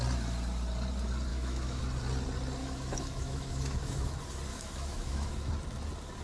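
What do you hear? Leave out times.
All-terrain vehicle engine running steadily.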